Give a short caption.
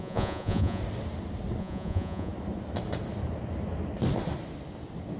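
Aerial firework shells bursting.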